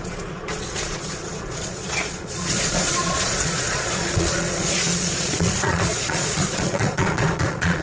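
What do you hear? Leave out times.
The paper sleeve and gold foil wrapper of a Dairy Milk Silk chocolate bar, handled and unwrapped by hand. Scattered crinkles, rustles and light taps.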